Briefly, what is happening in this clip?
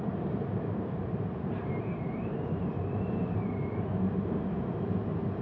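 Siemens Inspiro MRT train running at speed, heard from inside the carriage.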